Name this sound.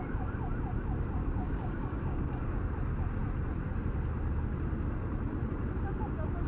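siren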